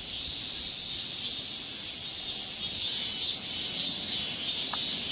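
Cicadas shrilling in a dense, steady high-pitched drone that pulses about twice a second.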